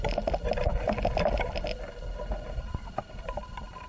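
Muffled underwater sloshing and rapid knocking as a hooked crucian carp is drawn up through the water, heard from below the surface. The knocking thins out after about two seconds, leaving faint ticks.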